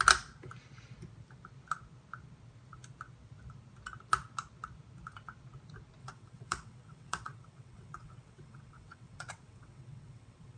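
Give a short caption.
Flat-blade screwdriver prying a clear plastic diffuser off an LED bulb's circuit board.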